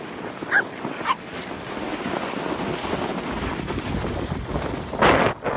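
Wind buffeting a phone microphone outdoors, a steady rushing noise, with two short high yips from a small dog about half a second in and a louder gust of noise near the end.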